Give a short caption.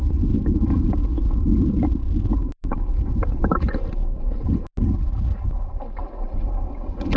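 Underwater sound of a swimming pool picked up by a submerged camera.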